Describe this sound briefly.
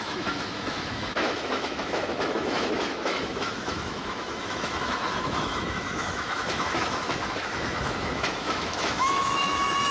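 Train running along the track, its wheels clattering over the rails.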